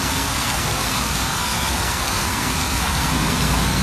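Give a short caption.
Floating pond fountain spraying water: a steady hiss of falling spray splashing on the pond surface, with a low steady rumble underneath.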